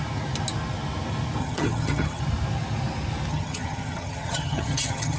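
Dunkirk gas-fired low-pressure steam boiler running with its main burner lit and its water already boiling, a steady low sound. A single sharp tap about one and a half seconds in is the loudest sound, with a few fainter clicks later.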